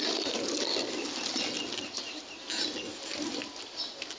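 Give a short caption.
Near quiet: faint crackling rustle of dry nest grass close to the microphone, with a few faint, distant bird chirps.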